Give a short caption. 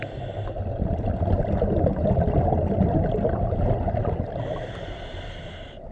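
Underwater breathing of a diver.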